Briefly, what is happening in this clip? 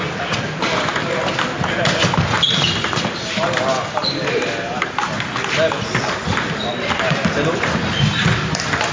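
Table tennis balls clicking off bats and tables at several tables at once, scattered irregular clicks with short high pings, over a murmur of voices.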